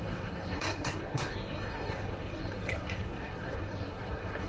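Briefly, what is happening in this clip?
Steel kitchen utensils clinking against an aluminium cooking pot and steel bowls.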